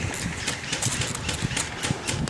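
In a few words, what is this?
airsoft gun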